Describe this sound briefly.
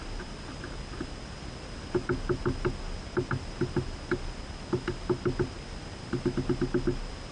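A bird pecking: quick, sharp taps in short bursts of several at a time.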